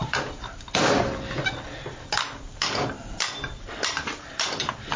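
Hammer blows knocking at an old air conditioner fan motor to drive out a shaft stuck halfway through its end bell. A steady series of sharp metallic knocks, a little under two a second; the one about a second in is the loudest and rings briefly.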